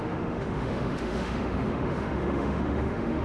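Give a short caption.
Steady low rumble of downtown street traffic.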